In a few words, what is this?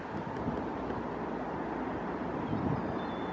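bird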